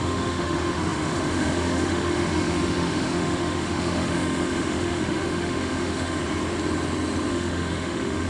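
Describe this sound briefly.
Kubota DC-93 rice combine harvester's diesel engine running steadily as the machine drives and cuts across the field. It makes a constant drone that grows slightly fainter as it moves off.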